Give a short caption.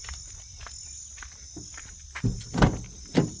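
Crickets chirping steadily in a high band throughout.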